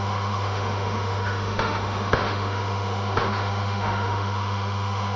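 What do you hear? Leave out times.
Vibratory bowl feeder running.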